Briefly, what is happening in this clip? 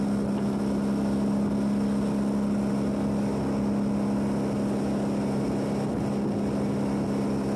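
Inboard ski boat engine running steadily at speed while towing a skier, over a rush of wind and water.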